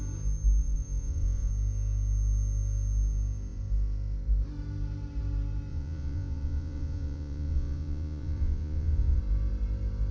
soundmap nrw: social ambiences/ listen to the people - in & outdoor nearfield recordings